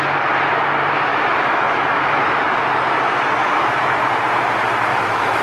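KiwiRail DFB-class diesel-electric locomotive running with a low steady engine hum as it hauls passenger carriages slowly along the track, under a steady rushing background noise.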